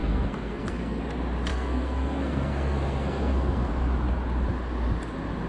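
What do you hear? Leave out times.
Steady wind noise on the microphone of a camera riding on a moving bicycle.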